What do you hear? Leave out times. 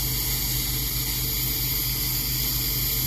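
Sandblasting nozzle fed from a portable blast pot, blasting abrasive through a stencil to cut letters into a granite gravestone: a loud, steady hiss.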